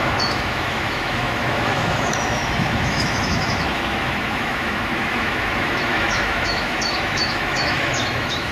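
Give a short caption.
Steady outdoor rumble.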